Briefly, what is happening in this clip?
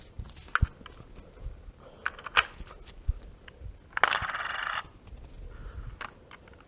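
A homemade LEGO candy machine being worked by hand with a coin: scattered clicks and knocks of plastic bricks and coin.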